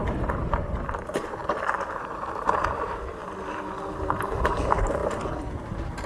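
Heavily loaded electric bike climbing a steep dirt trail: a steady motor whine over rumbling tyres and wind on the microphone, with scattered clicks and rattles from the bike and its load over bumps.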